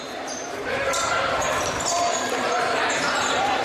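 Game sounds in a gymnasium: a basketball dribbled on the hardwood court under a steady murmur of crowd and players' voices.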